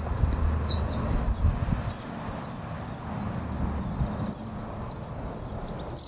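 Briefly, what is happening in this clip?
Wren calling.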